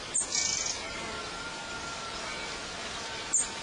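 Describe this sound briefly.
Birds chirping over a steady background hiss: four short, sharp, high chirps spread through, with faint thin whistles between them.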